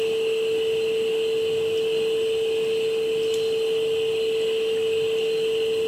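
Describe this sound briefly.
A faint, steady, single-pitched hum with a fainter high whine above it, holding constant throughout.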